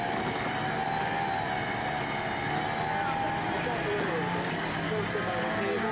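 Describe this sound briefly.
A vehicle winch reeling in its cable under heavy load as it drags a stuck Jeep out of the mud.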